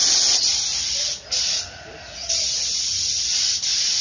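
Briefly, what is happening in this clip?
Compressed-air spray gun hissing steadily as it sprays clear coat, cutting out briefly many times.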